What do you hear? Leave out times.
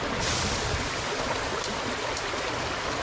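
Shallow rocky stream running steadily over stones, a continuous rushing babble of water.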